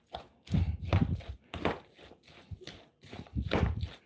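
Metal spoon stirring shredded cabbage and dressing in a plastic bowl: irregular scraping, clicking strokes against the bowl's side, with moist rustling of the cabbage.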